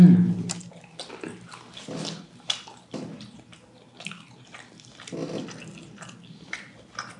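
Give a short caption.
Close-miked eating of fried chicken nuggets.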